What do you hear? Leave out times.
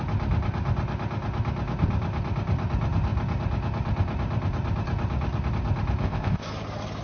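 Mitsubishi MT372 compact tractor's diesel engine running steadily with a clattering beat, as it pulls a steel chain drag harrow over gravel.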